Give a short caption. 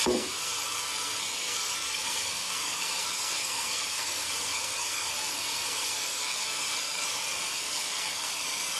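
Large band sawmill running steadily while a bayur timber beam is moved on its rail carriage.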